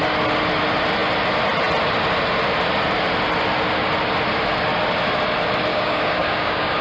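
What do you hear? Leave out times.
Heavy farm machinery engines running steadily under load: a tracked tractor is towing a combine harvester that is bogged in mud. A steady hum sits over a loud, even rush of noise.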